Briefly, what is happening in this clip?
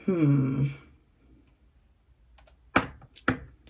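Tarot cards handled while shuffling.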